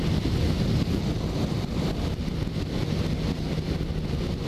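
Suzuki Bandit 650S motorcycle cruising at steady highway speed, heard from its on-board camera: heavy wind noise on the microphone over a steady engine hum.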